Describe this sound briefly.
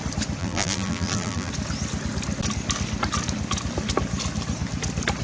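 A small engine runs steadily throughout, a low drone with a fast, even throb.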